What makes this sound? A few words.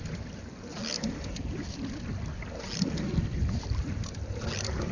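canoe paddle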